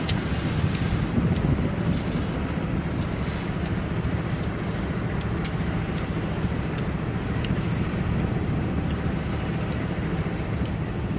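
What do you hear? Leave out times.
GE diesel locomotives with V16 engines rumbling steadily at low power as they creep along at low speed, with many short sharp ticks throughout.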